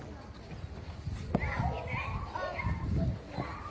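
A single sharp hit of a tennis racket striking a ball about one and a half seconds in, with children's voices around it.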